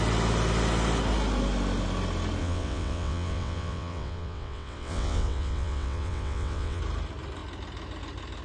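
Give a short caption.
Eicher 480 tractor's diesel engine running under load as it hauls a trolley of wet soil through mud, its revs rising and falling.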